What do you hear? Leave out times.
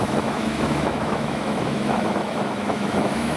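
Irish Rail 22000 Class ICR diesel multiple units approaching along the platform.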